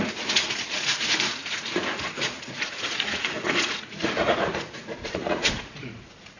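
Tissue paper rustling and crinkling as hands dig through a gift box, in irregular handfuls, dying down near the end.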